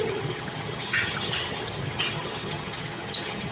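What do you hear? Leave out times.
Besan-battered pieces deep-frying in hot oil in a steel kadhai: a steady sizzle full of small crackles.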